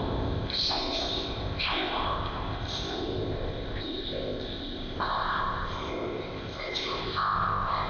Walk into the station, Traffic sound, In the station hall, Station Message Broadcast